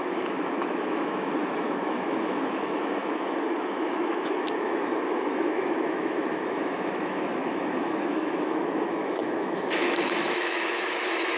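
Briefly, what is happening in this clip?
Distant jet airliner taking off, a steady, even engine noise.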